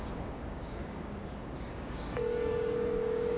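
A low steady rumbling noise, then, about two-thirds of the way in, a steady electric hum tone starts and holds.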